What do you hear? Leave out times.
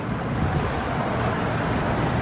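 Steady outdoor street noise: a low rumble of road traffic mixed with wind on the microphone.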